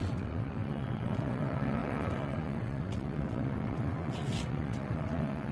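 Steady background rumble of distant traffic. A person starts speaking right at the end.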